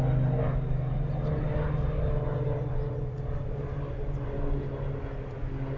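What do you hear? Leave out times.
Steady low mechanical drone at a constant pitch, like an engine or motor running, loud and unbroken.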